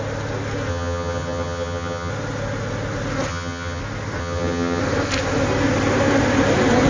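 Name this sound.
honeybee swarm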